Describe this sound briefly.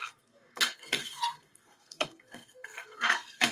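Metal spoon stirring a thin tomato stew in a stainless steel pot, clinking and scraping against the pot many times at uneven intervals, with the sauce sloshing and splashing between the clinks.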